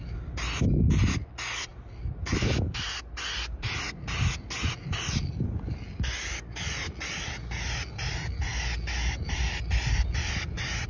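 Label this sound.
spray can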